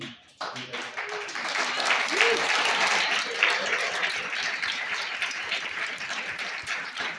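Audience applauding, starting about half a second in and tapering off near the end.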